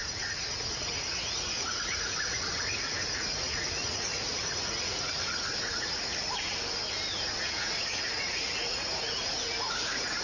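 Forest ambience: a steady, high-pitched insect chorus, with scattered short bird-like chirps over it.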